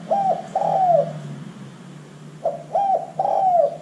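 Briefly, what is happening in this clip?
Spotted dove cooing.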